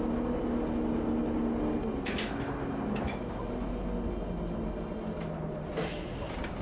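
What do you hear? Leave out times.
Leyland O.680 six-cylinder diesel engine of a Leyland Leopard bus, heard from inside the saloon.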